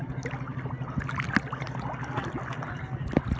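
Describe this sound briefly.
A boat engine running steadily with a low, even pulsing hum, while water splashes and laps in short sharp bursts right at the microphone.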